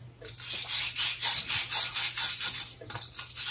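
Copper plumbing fitting being scrubbed clean by hand before soldering: quick back-and-forth rubbing strokes, about five a second, starting about half a second in, with a brief pause near the end.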